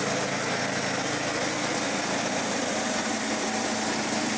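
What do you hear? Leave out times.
Toro Power Shift 1028 snowblower's engine running steadily.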